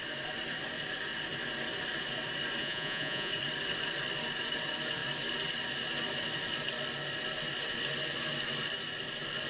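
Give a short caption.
Fluidmaster 400A fill valve refilling a toilet tank after a flush.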